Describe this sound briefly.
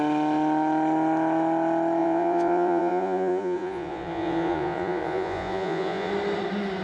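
VW Golf III rally car's engine revving hard as it is driven flat out, its pitch climbing through each gear and dropping sharply at every gear change and lift for the corners, over and over.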